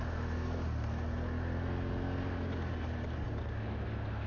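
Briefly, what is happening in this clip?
Off-road vehicle engine running hard and loud, its pitch rising and falling again and again as the throttle is worked through a mud ride.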